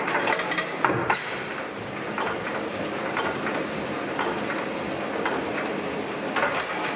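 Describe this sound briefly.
Old Tangye single-cylinder horizontal stationary engine running.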